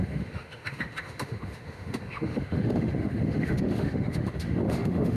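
A shed full of young broiler chickens peeping, with many short high calls scattered through.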